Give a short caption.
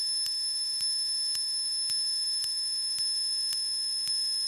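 Steady electrical whine from the Cessna 152's radio and intercom audio feed: several fixed high-pitched tones with a faint regular ticking and no speech on the frequency.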